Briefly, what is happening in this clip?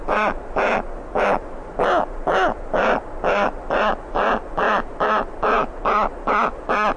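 Giant petrel chick begging for food close up.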